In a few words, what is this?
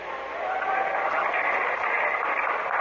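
crowd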